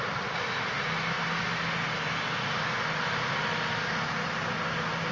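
John Deere 8R-series tractor pulling an Amadas peanut combine while picking peanuts, engine and combine machinery running steadily. It is heard as a low, even hum under a hiss of machinery.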